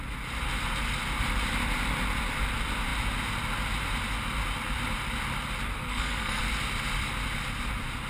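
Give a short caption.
KTM 450 single-cylinder four-stroke dirt bike engine running under way, mixed with wind rush on the microphone.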